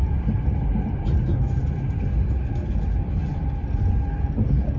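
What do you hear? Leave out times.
Passenger train in motion, heard from inside the carriage: a steady low rumble of wheels on rails, with a faint steady whine above it.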